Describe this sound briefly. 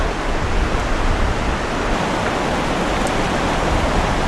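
Mountain river rushing steadily, a loud, even wash of water throughout.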